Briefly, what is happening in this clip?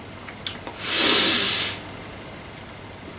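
A man tasting a mouthful of stout.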